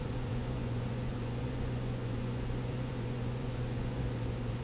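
Fender Vibro Champ tube amplifier putting out a steady low tone with faint overtones and light hiss, driven with a test signal at high volume.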